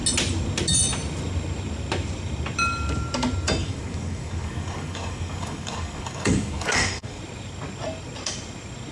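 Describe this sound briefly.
Irregular light metallic clicks and taps of a small wrench working the throttle linkage between twin Holley 750 carburetors, a dozen or so separate strokes.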